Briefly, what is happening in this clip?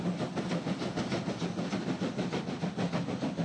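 Steam train going by with its locomotives working hard, a dense run of exhaust beats over the rumble and clatter of the wheels, including German class 52 steam locomotive 52 1360-8. The sound holds steady.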